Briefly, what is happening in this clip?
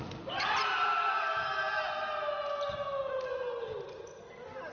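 Volleyball game in a large echoing hall: players shouting and calling out.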